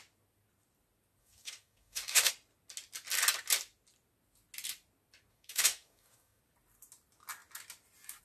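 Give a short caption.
A metal spoon spreading seed crispbread dough thin over baking paper on a baking tray: irregular scraping strokes with the paper rustling, broken by a few short pauses.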